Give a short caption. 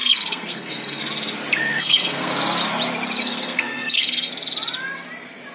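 Prinias (prenjak) calling loudly in repeated bursts of sharp, high chirps, some falling quickly in pitch.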